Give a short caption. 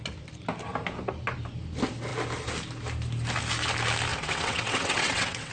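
Hands handling plastic action figures: scattered light clicks and taps as the figures are moved and posed.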